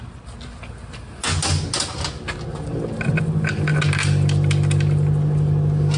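Steel bolts clinking against each other and the aluminium tail housing of a Subaru 5EAT automatic transmission as they are picked up, set in and hand-threaded. There are a dozen or so light metallic clinks, and a low steady hum comes in about a second in.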